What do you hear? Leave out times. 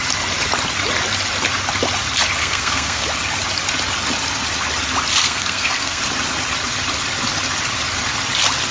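Steady rush of running water at a koi pond, with a few sharp clicks or small splashes scattered through it.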